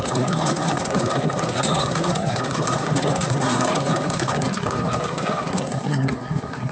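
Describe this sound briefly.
Vehicle driving over a stone-paved road.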